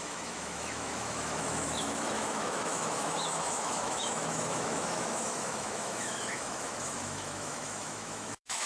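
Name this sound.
outdoor ambience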